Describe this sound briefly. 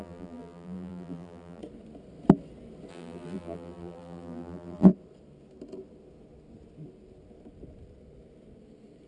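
Honeybee colony in an open mating nuc humming steadily.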